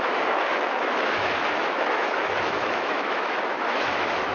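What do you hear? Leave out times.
Strong wind buffeting the camera microphone on a sea kayak.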